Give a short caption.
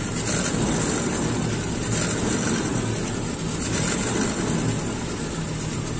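Toyota Kijang Super's carbureted four-cylinder engine idling, swelling slightly a few times as the carburetor is adjusted by hand. The engine has been idling rough with cylinder 4 not firing, which the mechanic suspects is a valve fault, and its exhaust note he puts down to a leaking or loose header.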